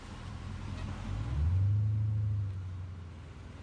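Car engine and road noise heard from inside the cabin while driving: a low rumble that swells about halfway through and then eases off.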